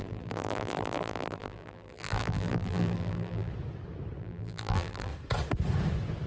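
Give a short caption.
Fireworks display: a dense, continuous run of bangs and crackling bursts.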